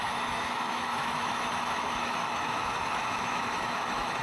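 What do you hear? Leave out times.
Electric heat gun blowing steadily: an even fan-and-air rush with a faint constant hum, held on heat-shrink tubing over a wire at a Powerpole connector.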